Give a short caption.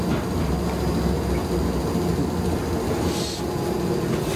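Replica Birney heritage streetcar heard from inside the car as it runs: a steady low rumble of the car on its rails.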